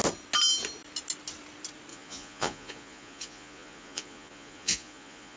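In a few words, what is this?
hammer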